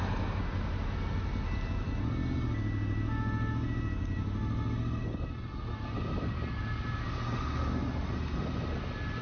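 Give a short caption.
Motorcycle engine and wind rumble heard from the rider's helmet in slow motorway traffic.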